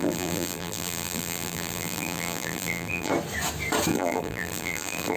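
Clear plastic bag crinkling and rustling in a few short bursts as it is pulled and handled around a PC case, loudest a little past halfway. Faint high chirps repeat in the background through the second half.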